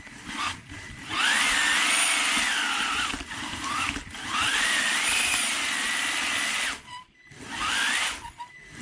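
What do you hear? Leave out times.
Kyosho Mini-Z MA-020 AWD RC car's electric motor and gears whining, heard from the camera mounted on the car; the pitch rises and falls with the throttle and drops out briefly several times as the throttle is let off.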